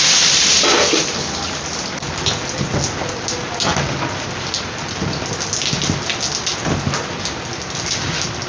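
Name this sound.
rain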